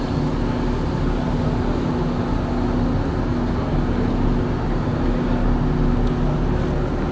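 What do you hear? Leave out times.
A steady mechanical drone with a constant low hum.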